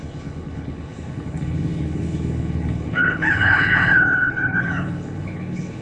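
A rooster crowing once, a single call of about two seconds that drops slightly at the end, over a steady low hum.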